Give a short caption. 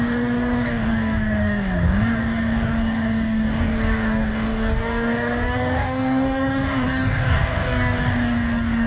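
Sport motorcycle engine running hard on a race circuit, heard from the rider's position. Its pitch climbs and falls as the bike accelerates and slows through the corners.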